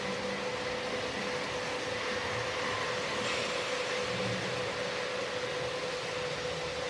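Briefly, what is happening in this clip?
Electric model trains running around a layout.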